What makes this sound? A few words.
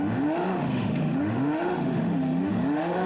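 UTV engine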